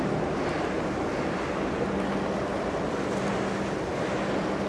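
Steady low engine drone of the heavy-lift cargo ship Hilke passing close by, over a constant rushing noise of water and wind.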